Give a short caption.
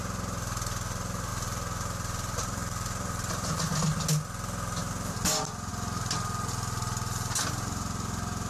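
Small engine running steadily to drive a homemade backhoe's hydraulics.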